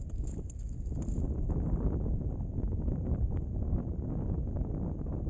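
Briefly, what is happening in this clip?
Wind buffeting the microphone in a low rumble.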